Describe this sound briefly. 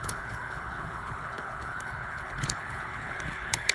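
Bicycle rolling along a concrete path: steady tyre and wind noise with a few sharp clicks and rattles.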